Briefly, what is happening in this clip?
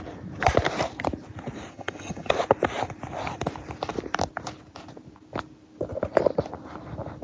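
Handling noise from the plastic phone clamp holding the recording phone as it is adjusted and repositioned: irregular clicks, rubbing and knocks close to the microphone.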